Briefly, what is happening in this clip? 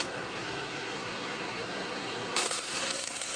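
Stick (MMA) arc welder striking and holding short arcs to lay tack welds on steel angle iron.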